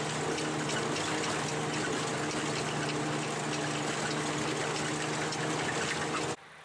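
Log truck's engine running steadily under a loud rushing hiss. The hiss cuts off suddenly near the end, leaving a quieter engine hum.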